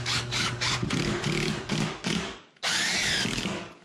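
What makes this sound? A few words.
power tools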